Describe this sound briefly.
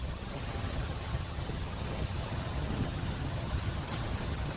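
Ocean surf washing steadily, with wind blowing across the microphone.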